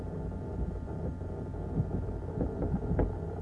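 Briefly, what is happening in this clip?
Drive of a rotating-tank turntable turning steadily at about 10 RPM.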